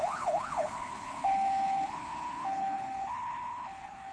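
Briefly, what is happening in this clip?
Fire engine siren on an emergency run.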